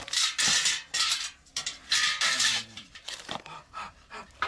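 A cooking pot and hard-shelled cooked mud crabs clattering and clinking as they are handled, in a few irregular bursts.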